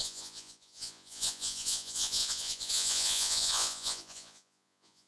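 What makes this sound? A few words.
foil wrapper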